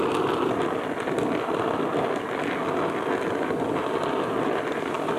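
Gas torch flame burning steadily, a constant rushing noise, as it heats a copper head gasket towards red heat to anneal it.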